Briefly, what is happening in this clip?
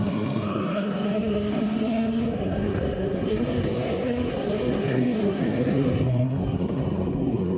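Super Late Model race car's V8 engine heard from inside the cockpit at racing speed.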